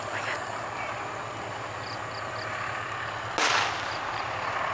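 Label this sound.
bang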